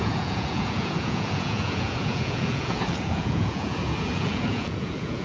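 Rumble of a train running away down the track, wheels on rail, a steady noise that slowly fades.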